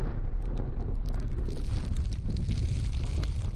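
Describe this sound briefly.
Loud, continuous roar of an RS-28 Sarmat intercontinental ballistic missile's rocket motor igniting just above its silo, recorded close to the launch.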